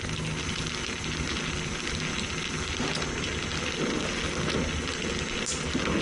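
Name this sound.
welding torch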